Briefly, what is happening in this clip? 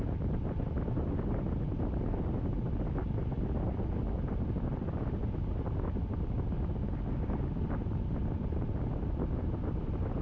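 Steady rain falling, with many small drop taps, over a low rumble of wind on the microphone.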